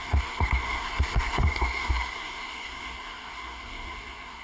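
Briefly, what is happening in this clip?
Kayak paddling on a river: irregular paddle splashes and knocks.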